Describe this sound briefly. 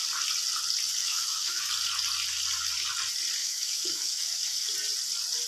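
Marinated torpedo scad pieces sizzling in hot oil in an aluminium kadai: a steady frying hiss that slowly eases as it goes on.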